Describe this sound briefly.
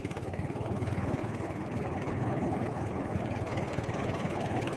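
Small engine running steadily and loudly, without letting up.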